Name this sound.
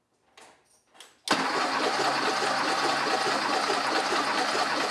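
engine cranking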